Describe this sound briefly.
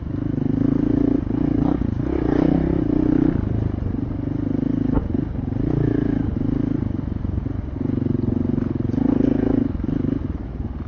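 Dual-sport motorcycle engine running under load on a trail ride, heard close up from the bike, its note rising and falling as the throttle opens and closes.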